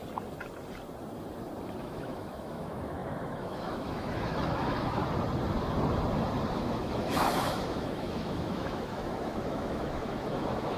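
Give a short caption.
Sea surf washing onto the shore, with wind on the microphone.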